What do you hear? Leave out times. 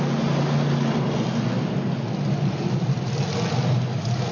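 Bigfoot monster truck's engine running loud and steady as the truck drives slowly across the floor.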